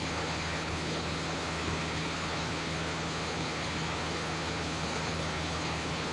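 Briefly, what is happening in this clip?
Single-engine Cessna's piston engine and propeller at takeoff power, heard inside the cabin: a loud, steady drone through the takeoff roll and climb-out.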